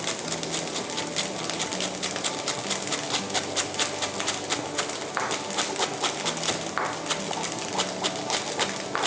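Kitchen knife slicing spring onions on a wooden cutting board: quick, even chops about three or four a second, picking up about a second in.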